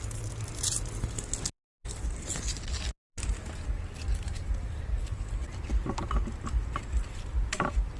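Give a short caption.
A cleaver knocking on a wooden cutting board.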